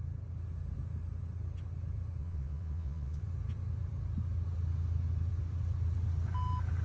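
A low, steady engine rumble that grows gradually louder, with a short beep near the end.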